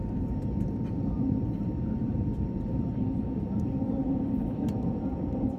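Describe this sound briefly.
Steady cabin noise inside an Airbus A320 on the ground: a constant low rumble of the running engines with a steady hum over it.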